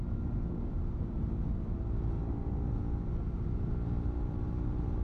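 Motorcycle engine running at a steady cruise, with heavy wind rumble on the helmet microphone.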